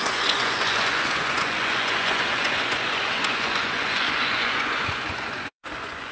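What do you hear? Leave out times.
HO scale Santa Fe diesel and freight cars running past on sectional track, a rushing rolling noise with scattered light clicks that swells as the train nears and passes.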